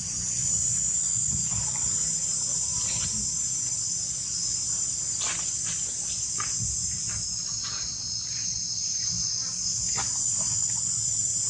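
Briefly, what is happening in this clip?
A dense chorus of insects buzzing at a high pitch.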